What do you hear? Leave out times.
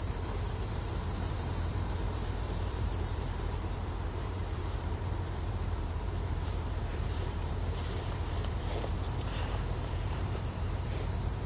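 Insects chirping steadily in a high, pulsing band over a low, steady rumble from diesel freight locomotives approaching slowly along the yard track.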